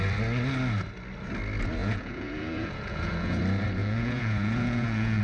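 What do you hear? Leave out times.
Dirt bike engine under way, its pitch rising and falling as the throttle is opened and closed.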